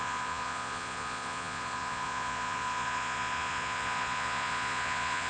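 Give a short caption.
Swiitol 18 W diode laser engraver running a job.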